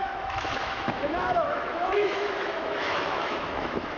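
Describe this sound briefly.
Ice-rink play with players shouting and skates scraping on the ice.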